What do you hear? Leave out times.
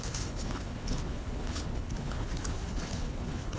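A small sheet of origami paper being folded and creased by hand.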